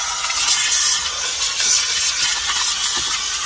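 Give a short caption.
Handheld steam cleaner jetting steam from its nozzle with a steady high hiss, played over a car's plastic centre console trim and carpet, with a cloth rubbing and scraping against the trim.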